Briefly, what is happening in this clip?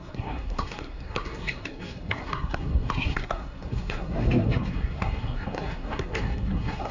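Pickleball play: paddles striking a plastic pickleball, giving repeated sharp pocks through the rally, over voices in the background.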